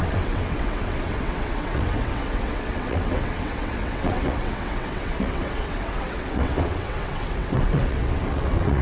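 Moscow Metro 81-765/766/767 train running along the track, heard inside the car: a steady low rumble of wheels and running gear, with a few louder knocks in the last three seconds.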